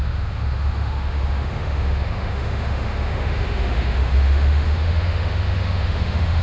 USA, Texas, Austin, Crossroad, Road traffic, Binaural